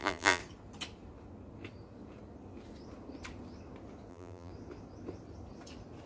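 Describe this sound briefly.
Spoon clinking against a plate while eating: scattered sharp clicks.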